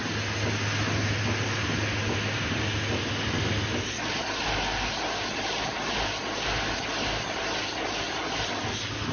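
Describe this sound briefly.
Flip-top cap assembling machine running: a vibratory bowl feeder hums steadily while the plastic caps rattle through its tracks and chutes, over dense fast clicking from the assembly mechanism.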